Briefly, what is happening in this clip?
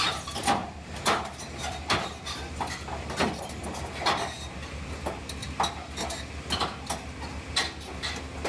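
Case CX160C excavator's diesel engine running steadily under irregular metallic clanks and bangs, steel against steel, as the machine climbs a ramp into a steel gondola railcar.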